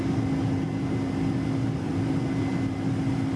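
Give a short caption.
Boeing 747-400's General Electric CF6-80C2 turbofan engines heard from inside the cabin in the climb after takeoff: a steady engine drone with a strong low hum, a faint higher whine and the rush of air.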